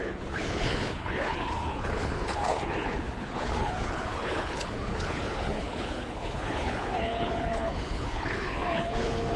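Wind and surf on the microphone, with Cape fur seals calling from the colony behind. Their bleats come briefly a couple of times early and then as longer, steady calls in the second half.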